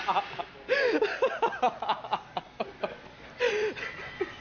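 Men laughing in short, broken bursts of chuckling.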